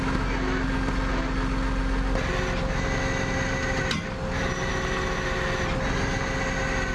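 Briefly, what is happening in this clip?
Dodge tow truck's engine running steadily.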